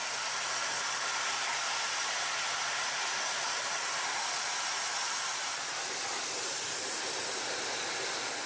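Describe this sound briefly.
Dry ice blaster nozzle firing pellets on compressed air against a car's suspension and undercarriage: a loud steady hiss, whose tone changes abruptly a few times.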